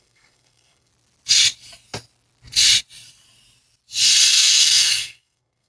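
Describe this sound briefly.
Screw cap of a plastic Sprite bottle being twisted loose: a few short hisses as the seal cracks.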